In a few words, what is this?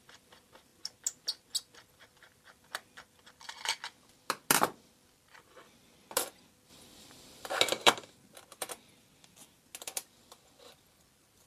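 screwdriver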